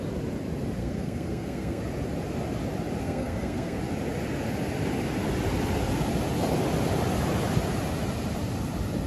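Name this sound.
surf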